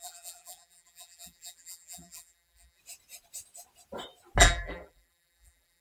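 A garlic clove being grated, quick rasping strokes about six a second that thin out after a couple of seconds, then one loud knock.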